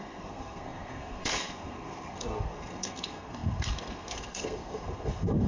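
A single sharp rifle shot at a target about one and a half seconds in, followed by a few faint clicks.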